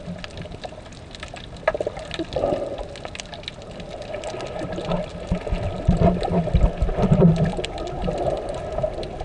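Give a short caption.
Muffled underwater water noise, a steady sloshing and bubbling picked up through a waterproof camera housing.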